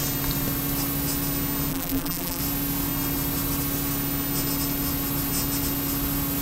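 Pencil scratching on paper, sketching lines in several short runs of quick strokes, over a steady low hum.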